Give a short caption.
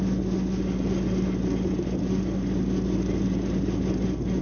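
Mahindra diesel tractor running steadily at working speed while driving a PTO-powered brush hog rotary cutter through tall grass, a constant even drone with no change in engine speed.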